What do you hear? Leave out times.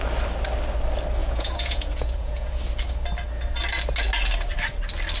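Metal climbing hardware, carabiners and quickdraws racked on a climber's harness, clinking and jangling as he moves.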